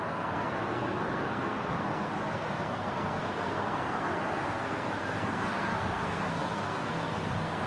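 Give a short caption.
Steady motor-vehicle noise from motorcycles running past over a constant hum of road traffic.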